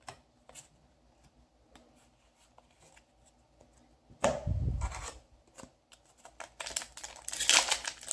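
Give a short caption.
Yu-Gi-Oh! foil booster packs being torn open and crinkled, with cards handled between.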